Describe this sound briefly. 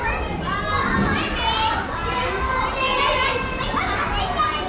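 Many children playing, their high voices shouting and chattering over one another without a break.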